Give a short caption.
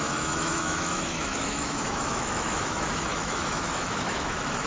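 Yamaha MT-15's single-cylinder engine pulling hard from a standing start.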